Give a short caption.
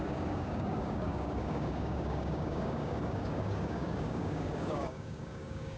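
A motorboat underway: wind buffeting the microphone and the rush of water over the outboard engine running.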